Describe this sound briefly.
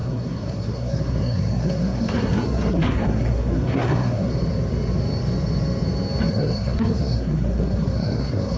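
Excavators at work: diesel engines running steadily.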